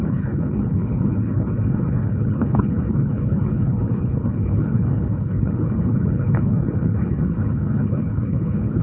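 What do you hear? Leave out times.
Steady cabin noise of a Boeing 737-800 descending on approach: the rush of airflow and the CFM56-7B engines running, with a thin high whine held over a loud low rumble.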